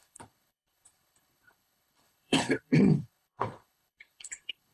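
A person coughing and clearing their throat over a video call, two or three short coughs about two and a half seconds in. A few faint clicks follow near the end.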